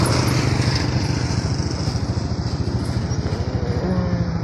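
A small vehicle engine running steadily close at hand, with a rapid, even putter of firing pulses as the vehicle moves slowly along.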